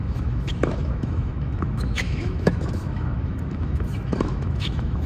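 Tennis rally on a hard court: several sharp pops of the ball being struck by rackets and bouncing on the court, spaced roughly a second apart, over a steady low rumble.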